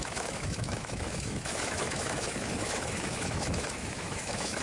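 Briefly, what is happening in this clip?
Mountain bike being ridden over a rough trail: a steady rush of wind buffeting the microphone, with tyres on dirt and stones and constant small clatters and knocks from the bike.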